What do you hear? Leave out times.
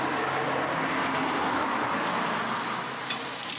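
Socket wrench on steel wheel nuts being tightened.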